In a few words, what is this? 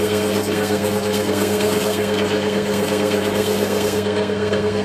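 lathe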